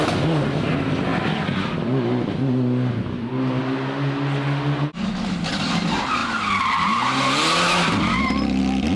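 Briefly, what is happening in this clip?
Rally cars taken one after another through a hairpin, engines revving up and dropping back through gear changes.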